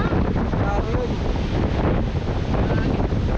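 Strong storm wind buffeting the microphone, a steady low rumbling rush with gusts, during a typhoon-driven monsoon.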